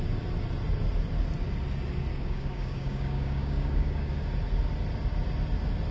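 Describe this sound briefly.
Car driving, heard from inside the cabin: a steady low engine and road rumble.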